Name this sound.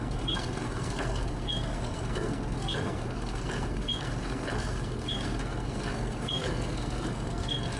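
metronome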